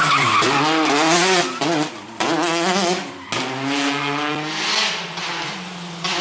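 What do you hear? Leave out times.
Peugeot 208 T16 R5 rally car's turbocharged 1.6-litre four-cylinder engine at full stage pace, its pitch climbing and dropping again and again through gear changes and lifts, with several short sharp cracks.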